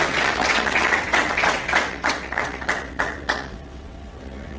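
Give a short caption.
Audience applauding.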